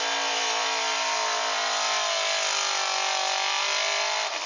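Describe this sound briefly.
GMC Sierra pickup's gas engine running at high revs under load while pulling a sled.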